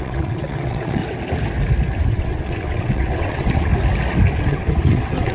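Low, steady hum of a boat's outboard motor at trolling speed, with water lapping at the hull.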